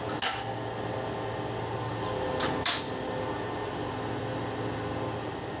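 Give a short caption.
Sharp knocks and clatters from a sliding glass window and its metal frame being handled, with a few short hissing swishes early on. A steady machine hum runs underneath.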